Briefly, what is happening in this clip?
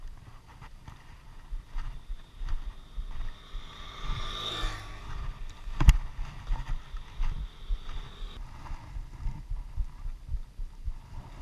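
Low rumbling and thumping handling noise on a body-worn camera's microphone.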